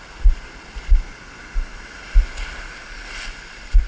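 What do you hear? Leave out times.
Ocean surf washing around a camera at water level.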